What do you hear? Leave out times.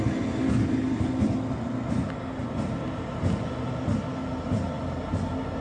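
Direct Rail Services Class 66 diesel locomotive's EMD two-stroke V12 engine giving a steady drone as it moves away along the platform, with scattered sharp clicks of wheels over the rail joints.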